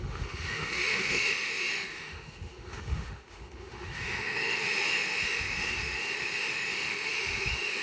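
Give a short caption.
Countertop blender puréeing soaked chilies into a chili sauce. It starts and stops a couple of times.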